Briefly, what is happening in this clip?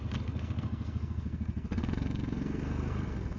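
Yamaha Grizzly ATV's single-cylinder four-stroke engine running.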